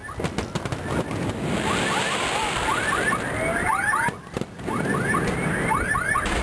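A car alarm sounding, cycling through quick rising whoops repeated in short groups, over steady background noise.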